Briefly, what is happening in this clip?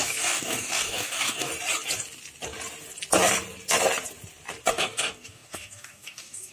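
Chana dal and urad dal sizzling in sesame oil in a metal kadai as they brown.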